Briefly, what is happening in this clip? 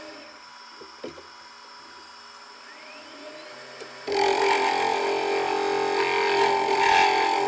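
Wood lathe spinning a sugar maple bowl while a gouge cuts it, a rasping shaving noise that comes in spells. Between the spells are quieter stretches of the lathe running on its own.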